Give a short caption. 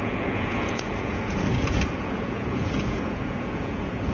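Steady tyre and road noise with engine hum, heard inside a car's cabin at highway speed.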